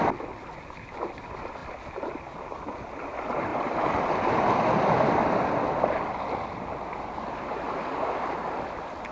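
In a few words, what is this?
sea waves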